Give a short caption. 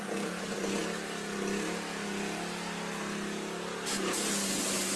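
Pressure washer jet spraying onto a car's bodywork and wheels: a steady hiss over a steady hum.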